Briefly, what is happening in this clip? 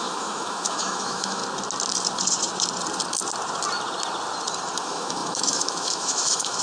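Eurasian red squirrel cracking open and chewing sunflower seeds.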